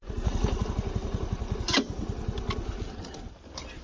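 Motor scooter engine running with a steady low putter of evenly spaced firing pulses, growing quieter and fading out near the end, with a sharp click about two seconds in.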